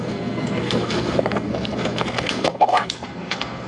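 Footsteps and scattered sharp clicks on a hard marble tile floor, over a steady low room hum. One louder knock comes about two and a half seconds in.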